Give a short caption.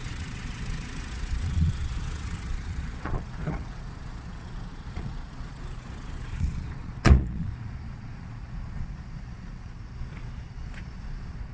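Ford Mondeo 1.6 petrol four-cylinder engine idling steadily and quietly.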